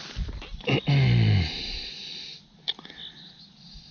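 Hands scraping and scooping through damp beach sand. About a second in, a short, loud, breathy vocal noise from the man, falling in pitch. A single sharp click comes near three seconds in.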